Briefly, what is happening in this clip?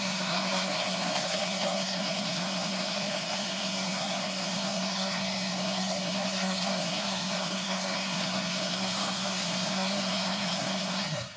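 Electric mini chopper's motor running steadily, its blade churning frozen banana, milk and honey that have already turned creamy.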